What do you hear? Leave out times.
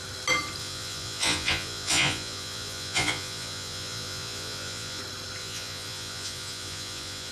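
A metal spoon clinking sharply against a glass mixing bowl and pan rim as fritter batter is scooped, in three bursts of several clinks each. Underneath, the steady low sizzle of zucchini fritters frying in hot oil.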